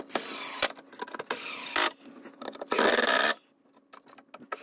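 Wood screw being driven by hand with a screwdriver into a pine crate board, grinding and creaking in four short turning strokes about a second apart, the third the loudest.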